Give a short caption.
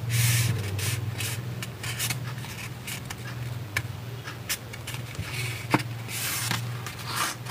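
A 14 cm square of origami paper being handled and folded by hand: faint, irregular crisp rustles and crackles as the sheet is lifted and turned, and rubbing as fingers press along the creases.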